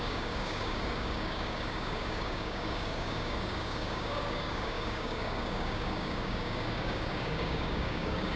The regional bus terminal on a spring Saturday morning. Binaural mics / Tascam DR40
Athina, Greece, 14 May 2016, 10:15